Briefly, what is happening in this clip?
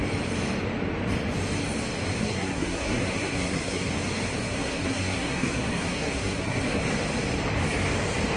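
The running noise of an R160A subway car at speed, heard from inside the car.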